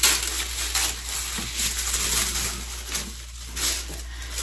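Tissue paper rustling and crinkling as hands unfold it inside a cardboard shipping box, with several short sharper crinkles.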